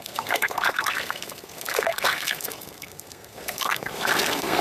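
Fish fillets rinsed in the water of an ice-fishing hole: a few short bouts of splashing and trickling, about a second apart, the loudest about two seconds in and again near the end.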